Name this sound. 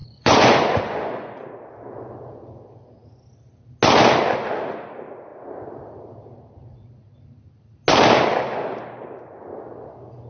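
pistol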